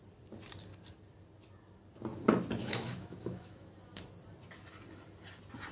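Tabletop handling of a plastic glue bottle and cardboard. A few sharp plastic clicks come about two and a half seconds in as the bottle's cap comes off, then quieter rustling as glue is squeezed onto the cardboard. The sound cuts off abruptly near the end.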